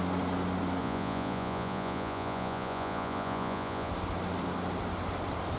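Outdoor ambience with an insect calling in a steady rhythm, one short high chirp a little less than once a second, over a low steady hum.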